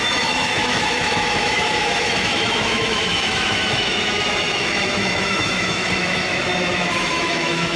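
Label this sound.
train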